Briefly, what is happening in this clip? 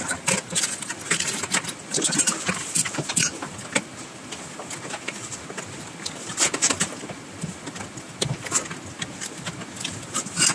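Scattered small clicks and taps from a printed circuit board and small parts being handled on a wooden desk.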